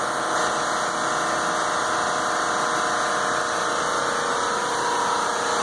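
Large commercial air-conditioning equipment running: a steady loud drone with a buzzing hum of several fixed tones.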